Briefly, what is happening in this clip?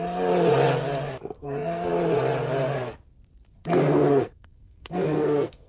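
A bear roaring.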